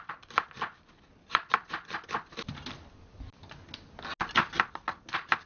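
Kitchen knife slicing an onion on a plastic cutting board: quick runs of chops, about four or five a second, in three bursts with short pauses between.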